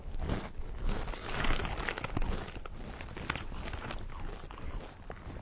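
Crinkling and rustling of a plastic snack bag being handled, with small irregular clicks and crunches.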